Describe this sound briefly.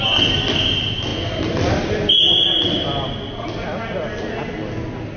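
Dodgeballs thrown, bouncing and smacking on a hardwood gym floor in an echoing hall, many scattered thuds, under players' voices and shouts. Several short high squeaks come through.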